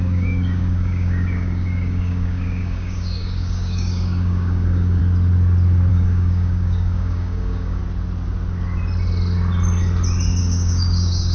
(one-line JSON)
{"title": "Holt County Park, Edgefield Hill, Holt - Holt County Park", "date": "2021-06-06 17:06:00", "description": "Holt Country Park is set in 100 acres of mixed woodland. Bird noise, distant traffic rumble, aircraft passes overhead.\nRecorded with a Zoom H1n with 2 Clippy EM272 mics arranged in spaced AB.", "latitude": "52.90", "longitude": "1.09", "altitude": "72", "timezone": "Europe/London"}